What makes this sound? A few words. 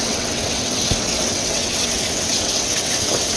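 rain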